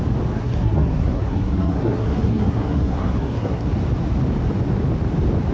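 Wind buffeting the microphone aboard a car ferry under way: a steady, low rushing noise, with the sea's wash beneath it.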